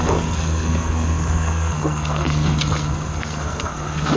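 A steady low hum, like a small motor running, that shifts slightly in pitch about two seconds in, with a few faint clicks and a short louder sound near the end.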